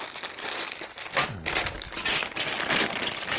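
Clear plastic bags of building-set parts crinkling as they are handled and turned over, with irregular crackles.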